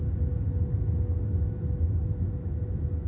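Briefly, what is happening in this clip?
Steady cabin noise inside an Airbus A321 airliner: a loud low rumble of engines and airflow with a steady hum held at one pitch.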